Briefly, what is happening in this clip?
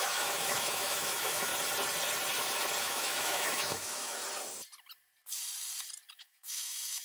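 A CNC-driven Primeweld Cut60 plasma torch cutting quarter-inch steel plate.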